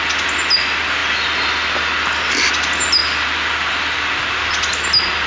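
Great tit singing: a thin, high two-note phrase, the first note dropping to a lower second, repeated three times about two seconds apart.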